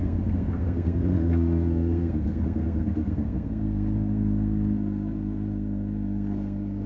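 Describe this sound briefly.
Motorcycle engine running while being ridden along a street.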